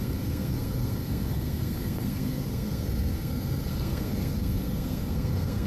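Steady low background rumble, with a couple of faint ticks from a small plastic wire connector being handled.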